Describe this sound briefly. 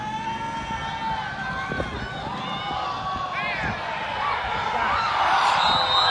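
Football spectators shouting during a play, with long drawn-out yells.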